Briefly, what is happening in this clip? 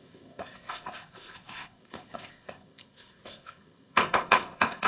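Wooden spatula knocking and clicking against a nonstick pan while stirring bay leaves and peppercorns in hot oil.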